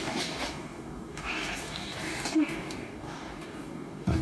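Carbonated lemonade and cherry Sprite fizzing and dripping at the pull-top spout of a plastic squeeze bottle after foaming over, with fingers handling the cap. A few loud bumps come near the end.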